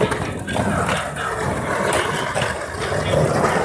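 Skateboard wheels rolling over rough asphalt, a steady rumble as the skater rides back toward the ledge.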